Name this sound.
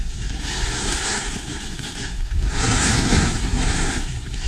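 skis on snow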